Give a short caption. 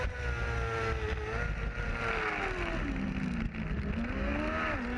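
Onboard sound of a racing sidecar outfit at full speed: the engine is held at high, steady revs over a rush of wind.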